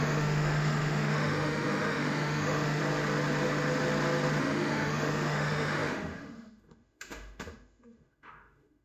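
Countertop jug blender running steadily as it purees cooked butternut squash with milk into soup, then winding down and stopping about six seconds in. A few faint knocks follow.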